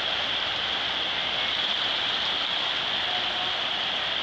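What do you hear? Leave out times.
Floodwater of the swollen Biała river rushing past as a steady, unbroken hiss.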